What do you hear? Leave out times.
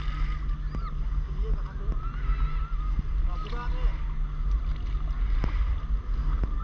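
Water sloshing and lapping around a stand-up paddleboard on calm sea, with a few short splashes, over a steady low rumble and faint distant voices.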